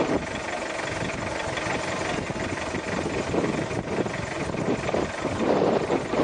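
Steady engine and road noise of a vehicle on the move.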